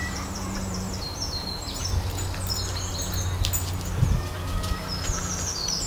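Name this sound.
songbird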